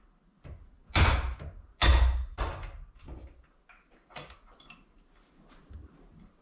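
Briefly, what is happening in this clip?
Dairy cows mooing.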